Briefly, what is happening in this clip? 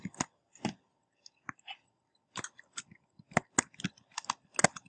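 Computer keyboard typing.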